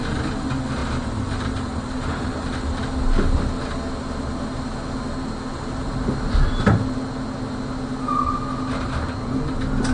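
Electric trolley bus moving at low speed, a steady hum with a clear knock about six and a half seconds in and a short squeak near the end.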